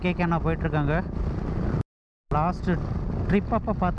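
A man's voice close to the microphone over the steady low rumble and wind noise of a motorcycle on the move; all sound cuts out completely for about half a second midway.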